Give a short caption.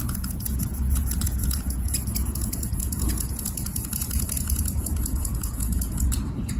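Copic alcohol marker's broad nib scratching over paper as it fills in a patch of colour, in short back-and-forth strokes.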